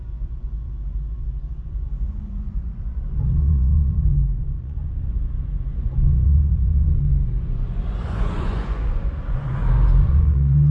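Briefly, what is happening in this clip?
Chevrolet Camaro engine idling.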